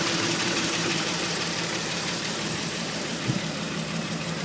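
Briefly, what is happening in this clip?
Engine of a 1941 fire engine idling with a steady low hum.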